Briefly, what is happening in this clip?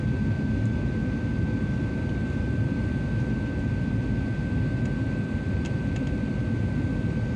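Steady roar of a Boeing 737-700's CFM56-7B jet engines and rushing air, heard from inside the passenger cabin during descent, with a steady high whine running through it.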